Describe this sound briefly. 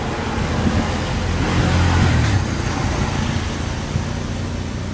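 A motor vehicle passing by.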